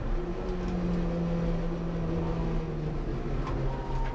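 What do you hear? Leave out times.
Opel Corsa's C20XE 2.0-litre 16-valve four-cylinder engine heard from inside the cabin, pulling hard at high revs; its pitch climbs under full throttle and drops sharply at several gear changes and lifts off the throttle.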